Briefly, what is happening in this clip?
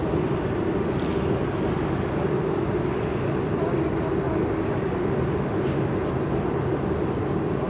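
Steady drone of a coastal passenger ship's machinery heard on deck, an even low hum with no change in level.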